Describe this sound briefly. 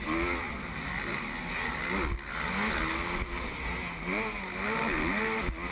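Motocross bike engine revving up and falling back again and again as it is ridden hard around the track. A heavy low rumble of wind sits on the helmet camera's microphone.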